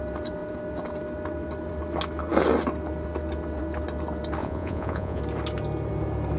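Close-miked chewing and biting of chicken, with small wet mouth clicks, over a steady low hum. A brief, louder rushing sound comes about two and a half seconds in.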